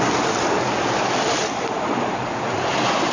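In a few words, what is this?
ocean waves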